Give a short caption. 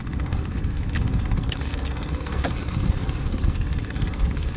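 Small petrol engine of a wooden fishing boat running steadily with a low rumble, with a few faint ticks over it.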